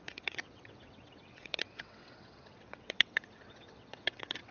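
Carving knife slicing shavings off a block of Norway maple: short, sharp cuts in small clusters about once a second.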